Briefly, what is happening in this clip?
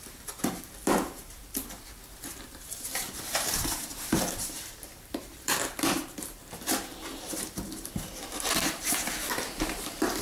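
A cardboard box being handled and opened: scattered taps, knocks and scrapes of cardboard.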